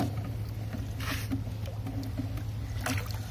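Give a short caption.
Water sloshing around a landing net in a lake margin as a carp is released.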